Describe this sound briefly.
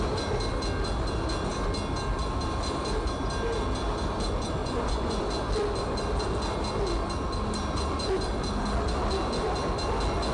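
Union Pacific coal train's hopper cars rolling past: a loud, steady rumble of steel wheels on the rails.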